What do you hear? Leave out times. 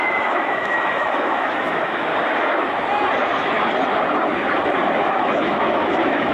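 Jet engine noise from an Airbus A330 tanker and two Panavia Tornado jets flying past in close formation: a loud, steady rushing sound.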